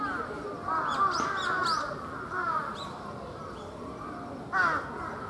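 Crows cawing repeatedly: a cluster of overlapping harsh caws about a second in, and a single loud caw near the end. A few high, thin bird chirps come in with the first cluster.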